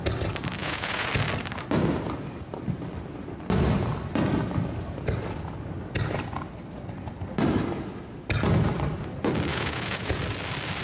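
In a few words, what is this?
fireworks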